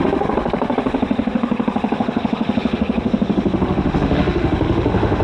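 Boeing Chinook helicopter's twin tandem rotors beating as it flies its display: a fast, even blade-slap pulse of about eleven beats a second, strongest in the middle and easing toward the end.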